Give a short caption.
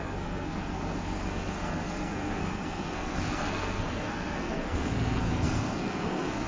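Heavy lorry's diesel engine running at low speed, heard from inside the cab, with the drone rising and falling gently as it moves through traffic.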